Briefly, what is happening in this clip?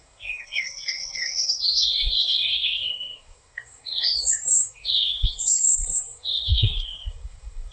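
A small flock of Eurasian tree sparrows chirping and chattering: quick high chirps in bursts.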